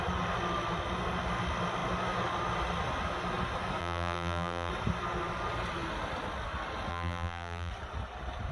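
Kubota M6040SU tractor's diesel engine running steadily as it pulls a plow through a muddy field. The sound fades and turns uneven about seven seconds in.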